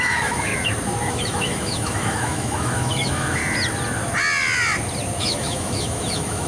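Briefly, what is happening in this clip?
Wetland birds calling.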